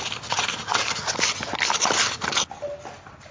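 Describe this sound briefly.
Dog licking ice cream out of a cup held close to the phone.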